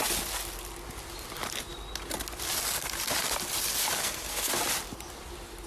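A plastic carrier bag and crisp-packet wrappers crinkling and rustling in irregular bursts as litter is picked up by hand and bagged, with footsteps on dry leaf litter.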